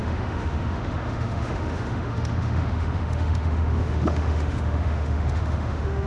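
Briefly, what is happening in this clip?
Water lapping against a fishing kayak's hull over a steady low rumble, with a few faint clicks.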